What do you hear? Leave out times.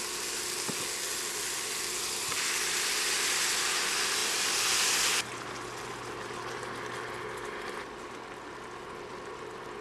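Pork cubes frying and sizzling in oil in an enameled cast-iron skillet, a steady hiss that jumps in level at several points.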